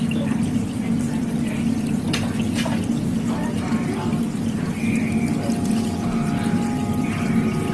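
Aquarium water trickling and splashing steadily, with a couple of brief clicks about two seconds in.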